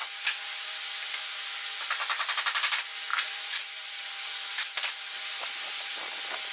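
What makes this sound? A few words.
mallet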